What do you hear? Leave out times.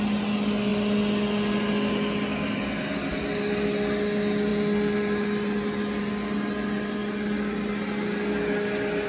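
Roborock S5 robot vacuum running over carpet: a steady hum from its suction fan and brushes, wavering briefly a few times as it works.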